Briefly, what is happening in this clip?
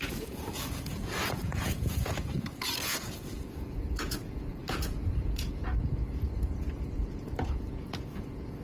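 A wooden rolling pin knocking and rolling on a wooden board as thin flatbread dough is rolled out, with scattered sharp knocks and clicks.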